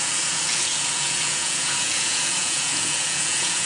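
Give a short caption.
Tap water running steadily into a sink while a bowl is washed out.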